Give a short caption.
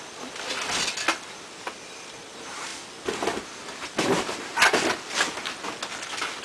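A few sharp knocks amid irregular rustling.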